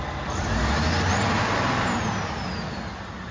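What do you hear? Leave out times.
Scania R480's 13-litre six-cylinder diesel idling steadily, heard from inside the cab.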